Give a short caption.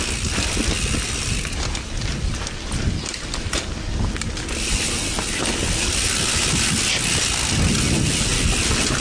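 Mountain bike coasting down a rough dirt trail: the rear hub's freewheel ratchet ticks while the bike rattles over roots and rocks, with tyre and wind rumble.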